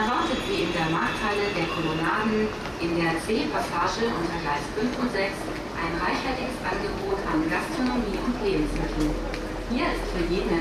cologne, main station, international announcements - cologne, hauptbahnhof, internationale durchsagen
international announcements at cologne main station
soundmap nrw - topographic field recordings - social ambiences
25 April 2008